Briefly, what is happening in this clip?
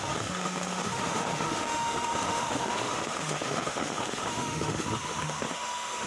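Heavy rain pouring down on thatched and clay-tile roofs and a puddled yard: a dense, steady patter of drops.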